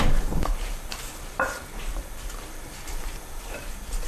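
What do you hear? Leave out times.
A spatula stirring and pressing a thick cooked dough in a glass bowl, with scattered knocks and scrapes against the glass.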